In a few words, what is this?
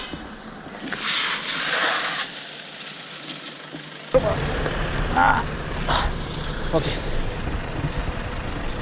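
road traffic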